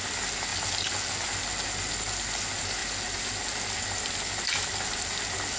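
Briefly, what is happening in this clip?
Pork ribs simmering in broth in a stainless steel pot, a steady bubbling hiss, with a few short clicks of a metal spoon and sauce bottle against the pot.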